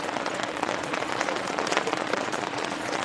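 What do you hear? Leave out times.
Rain falling close to the microphone: a dense, continuous run of small drop hits, with a steady low hum underneath.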